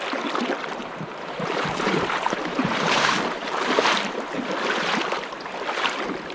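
River water rushing and splashing, with louder swells now and then.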